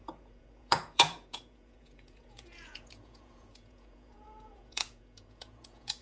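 A brown egg tapped against the rim of a ceramic egg separator to crack its shell: two sharp taps about a second in and a third just after, then a few lighter clicks and cracks as the shell gives.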